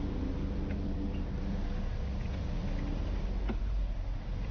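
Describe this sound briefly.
Street traffic.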